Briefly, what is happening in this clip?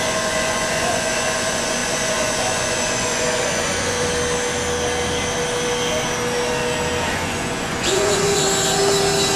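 Electric gear motors of a motorised skeleton-arm wing rig whirring as the wings move, with a steady whine that changes pitch a few times as the motors change their work.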